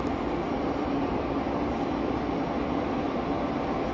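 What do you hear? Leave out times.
Phoenix Sky Harbor Sky Train, a rubber-tyred automated people mover, running along its elevated guideway, heard from inside the car as a steady rumble.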